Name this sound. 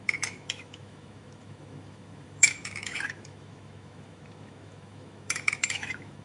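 spoon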